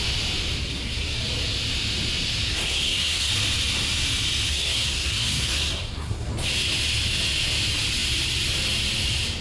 Ehrenfeld, Köln, Deutschland - wohn-bar - passagen exhibtion - pneumatic lamps
At an exhibition room of the wohn-bar during the passagen 2014. The sound of a pneumatic neon light installation.
soundmap nrw - art spaces, topographic field recordings and social ambiences
Cologne, Germany, 18 January 2014